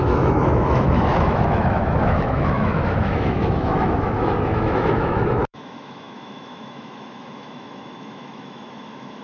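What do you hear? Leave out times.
Jet airliner engine and airflow noise heard from on board during the approach.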